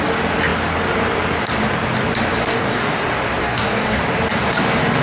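Light plastic clicks from a small articulated action figure being handled and posed, its joints and parts snapping into place: a handful of scattered faint clicks, two close together near the end, over a low room hiss.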